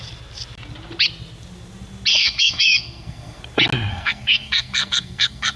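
Sooty-headed bulbul (kutilang) calling as it is caught by hand: a short note, then three loud harsh calls in quick succession. A knock follows, then a rapid run of short sharp notes, about five a second.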